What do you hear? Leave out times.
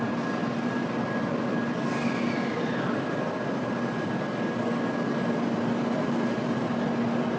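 N700-series Shinkansen train moving along the station platform: a steady, loud rush of wheel and air noise with a steady electric hum.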